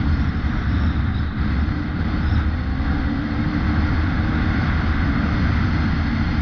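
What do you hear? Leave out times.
Enduro dirt bike engine running at speed, loud and steady.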